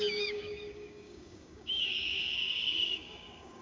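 A few quick warbling chirps, then a high, steady whistle-like tone held for just over a second, starting about two seconds in.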